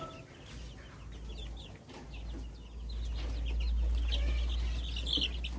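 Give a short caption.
Two-week-old KUB chicks peeping constantly, while a grown chicken gives three loud calls with a falling tail.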